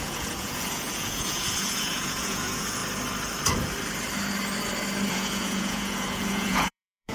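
Straw baling and shredding machinery running steadily, with a single knock a little before the middle and a steady low hum coming in about halfway. The sound drops out briefly near the end.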